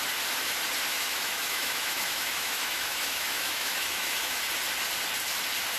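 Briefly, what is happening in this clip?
A steady, even hiss of noise, like rain, with two faint, steady high tones running through it.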